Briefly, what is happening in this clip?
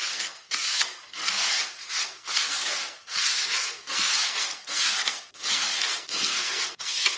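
A hand rubbing and swiping dust and debris off the white plastic case of an iMac G5.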